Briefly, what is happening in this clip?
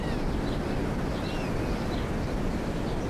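Steady outdoor rushing noise with many short, high bird chirps scattered throughout.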